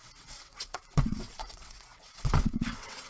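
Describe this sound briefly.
A cardboard case of trading-card hobby boxes being opened: scraping, cutting and tearing of the tape and cardboard.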